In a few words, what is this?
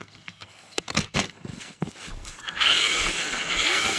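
RC car motor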